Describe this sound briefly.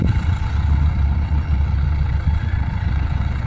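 Fortschritt ZT 323 tractor's six-cylinder diesel engine running steadily under the load of ploughing, a continuous low drone, with a few short knocks.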